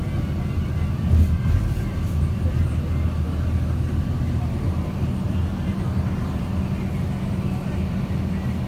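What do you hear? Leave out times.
Steady low engine and road rumble heard from inside a moving road vehicle.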